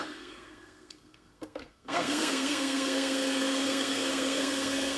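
NutriBullet blender puréeing hot korma sauce. The motor winds down, a few short clicks follow, then about two seconds in it starts again and runs with a steady, even whine.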